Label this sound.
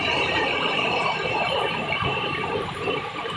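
rain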